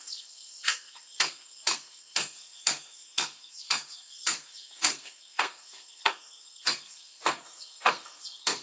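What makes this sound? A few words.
hammer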